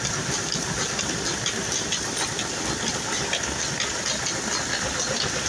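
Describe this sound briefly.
Belt-driven oil expeller (screw press) running steadily, a constant mechanical rattle with a dense fine crackle and hiss as the cake is pressed out.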